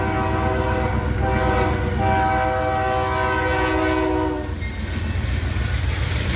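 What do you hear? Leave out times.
A train's multi-tone air horn sounds in blasts for the grade crossing over a low locomotive rumble.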